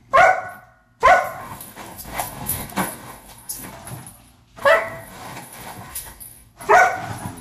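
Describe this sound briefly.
Rhodesian Ridgeback play-barking.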